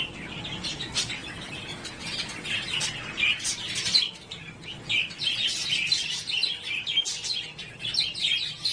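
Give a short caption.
Pet budgerigars chattering.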